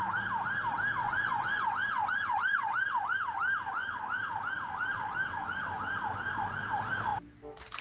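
Police van siren on a fast yelp, its pitch sweeping up and down about three times a second, cutting off suddenly about six and a half seconds in.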